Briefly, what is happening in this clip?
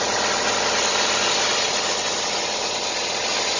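Everlast Power Plasma 60 plasma cutter's arc hissing steadily as the CNC machine torch cuts sheet metal, over a steady hum that is likely the downdraft table's dust-collector blower. The hiss dips briefly a few times.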